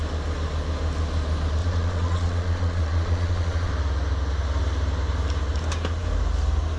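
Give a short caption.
Steady low motor-vehicle rumble.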